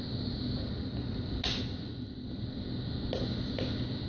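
Three small sharp clicks from handling a plastic clamp meter, over a faint low steady hum.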